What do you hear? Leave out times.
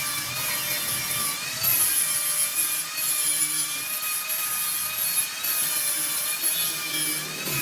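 Handheld angle grinder with an abrasive disc grinding stainless steel tubing.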